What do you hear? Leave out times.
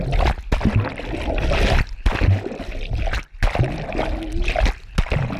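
Rushing, splashing water close over a waterproof camera, going muffled and cutting in and out as the camera dips under water, with sharp knocks and brief dropouts throughout.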